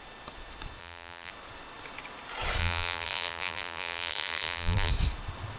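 Laptop bottom cover being pried off by hand: quiet handling with a few sharp clicks about three seconds in and a louder cluster just after four seconds as its clips let go.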